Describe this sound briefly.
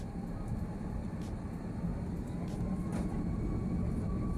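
Inside the cabin of an Airbus A340-600 on its takeoff roll.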